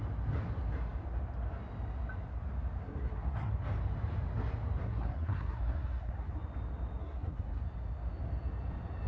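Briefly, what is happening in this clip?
Freight train rolling along the tracks: a steady low rumble of wheels on rail.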